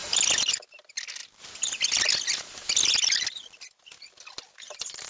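Squeaky, scratchy scrubbing in three short spells, typical of a wet brush or towel working the paint pans of a watercolour paint box.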